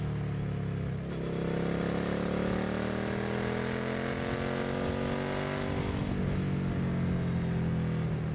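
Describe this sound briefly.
Suzuki SV650's 645 cc 90-degree V-twin engine running through a Scorpion Serket Taper slip-on exhaust.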